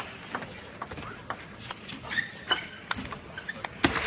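Table tennis ball clicking sharply and irregularly off the rackets and the table during a rally. The crowd noise swells near the end.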